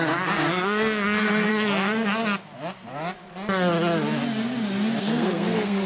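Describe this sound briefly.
125cc two-stroke motocross bike engines racing at wide-open throttle, revving up and down as riders shift and accelerate, with several bikes' engine notes overlapping.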